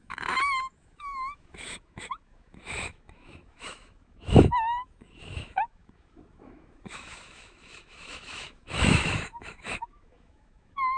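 A young child crying in short broken bursts: breathy gasping sobs and brief wavering wails, with pauses between them.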